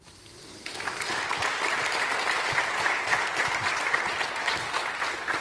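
Audience applauding, swelling about half a second in and then holding steady.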